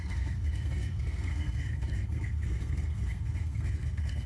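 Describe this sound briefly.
1968 Ford F-250 Ranger's big-block V8 running steadily, just caught from a cold start without the choke.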